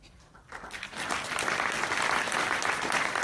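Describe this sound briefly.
Audience applauding.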